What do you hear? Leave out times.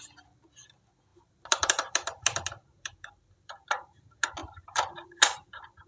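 Hard plastic biting-animal toys handled by hand: an uneven string of clicks, taps and snaps as their teeth are pressed and their jaws opened and closed.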